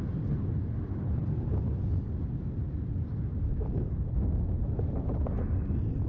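Mount Etna's lava fountain during a paroxysmal eruption: a continuous loud low rumble with a few faint short pops scattered through it.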